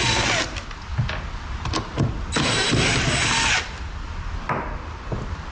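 DeWalt cordless drill/driver spinning screws out of the robot mower's plastic underside panel to reach the battery. It runs in two bursts of whine, a short one at the start and a longer one about two and a half seconds in, with light clicks of the bit and screws between.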